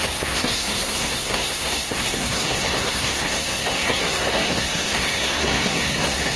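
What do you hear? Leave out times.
Empty open-top coal wagons of a long freight train rolling past on the track: a steady rumble of steel wheels on the rails.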